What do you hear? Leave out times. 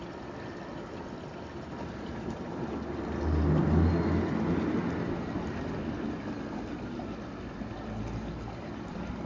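Steady trickling, water-like rushing noise.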